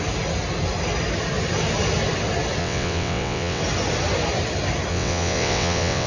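Woodmaster 5-axis CNC router running steadily through an automatic tool change, with its carousel tool magazine under the spindle. A high hiss lasts about two seconds, starting about a second in.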